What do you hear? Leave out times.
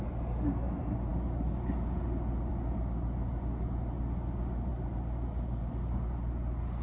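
Steady low rumble of a SEPTA Broad Street Line subway train in the station.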